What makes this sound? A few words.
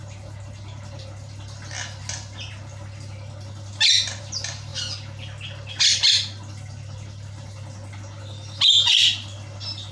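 myna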